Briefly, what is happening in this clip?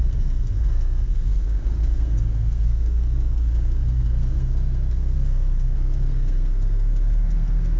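Truck's diesel engine running, heard from inside the cab.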